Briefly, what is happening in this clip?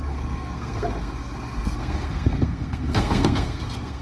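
Peterbilt 320 natural-gas garbage truck with a Bridgeport Ranger automated side-loader body working at the curb.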